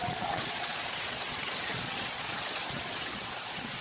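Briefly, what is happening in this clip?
Kempty Falls waterfall pouring steadily close by: a constant, even rush of falling water.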